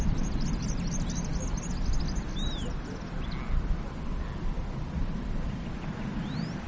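Steady low rush of sea ambience with small birds chirping and trilling high above it, the trills thickest in the first half and one arching call about two and a half seconds in.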